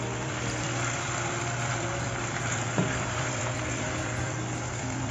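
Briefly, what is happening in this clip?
Pork spareribs, baby kaisoi and bell peppers sizzling steadily in a frying pan as they are stirred with a spatula.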